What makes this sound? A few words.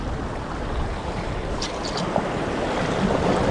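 ocean waves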